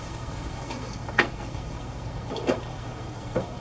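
A low steady hum with three faint, short clicks spread about a second apart.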